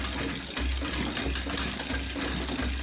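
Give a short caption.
Homemade magnet-assisted bicycle drive rig running: rapid, irregular clicking and rattling from its swinging lever arms, rollers, chain and sprocket, over a steady hum.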